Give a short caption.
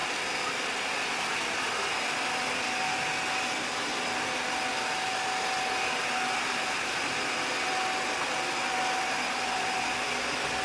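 ILIFE A4 robot vacuum running on a hard floor: a steady whirr of its suction fan and brushes with a thin whine that drops out now and then.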